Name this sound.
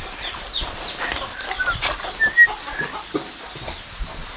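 chicken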